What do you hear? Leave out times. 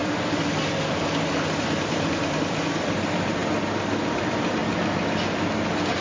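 Long-reach demolition excavator working steadily: a constant diesel engine and hydraulic drone while its crusher jaws grind through concrete and rebar, with a few sharper cracks and short high metallic squeals.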